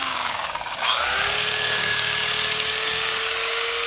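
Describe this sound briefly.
Corded electric drill used as an improvised grass cutter, its motor running with a steady whine over a hiss of whipping grass.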